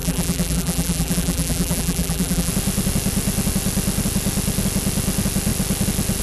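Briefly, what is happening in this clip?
Steady low buzz and hiss of a blank stretch of videotape playing back as static, with a faint constant high whine; it does not change at any point.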